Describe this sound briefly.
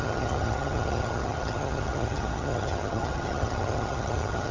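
Outdoor air-conditioning condenser unit running with a steady low hum during a refrigerant pump-down: the compressor is pulling the system's refrigerant into the condenser, and suction pressure is dropping toward vacuum. A few brief bursts of noise sound over it.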